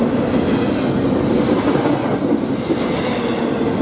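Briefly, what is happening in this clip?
Double-stack intermodal container train passing at speed: a steady, loud rumble and clatter of steel wheels on rail, with clickety-clack over the rail joints.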